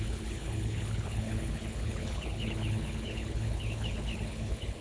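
A steady low mechanical hum runs throughout, with quick runs of short high chirps from about halfway through.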